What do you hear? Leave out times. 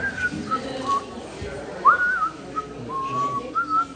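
A person whistling a slow tune softly: single clear notes that step up and down, with a couple of short upward slides.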